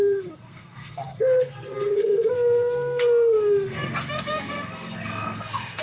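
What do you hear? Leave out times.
Male Barbary dove cooing in breeding condition to call a female.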